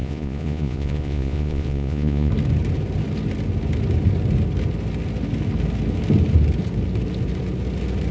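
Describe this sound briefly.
A car driving on rain-wet roads, heard from inside the cabin: a steady low rumble of engine and road noise.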